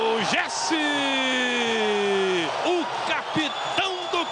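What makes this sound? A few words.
commentator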